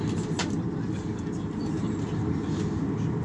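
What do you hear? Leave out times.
Cabin noise of a Boeing 737-800 taxiing: a steady low rumble from its CFM56 engines at taxi thrust and the rolling airframe.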